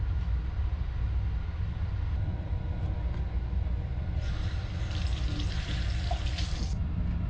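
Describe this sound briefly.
Steady low rumble of a JR 285-series Sunrise Seto sleeper train running, heard from inside a private compartment.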